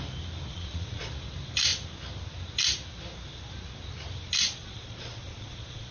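Smartphone camera shutter sound from a OnePlus 8 Pro, three short clicks as photos are taken. The second comes about a second after the first and the third nearly two seconds later.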